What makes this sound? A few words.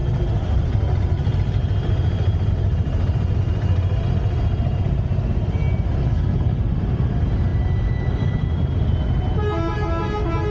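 traffic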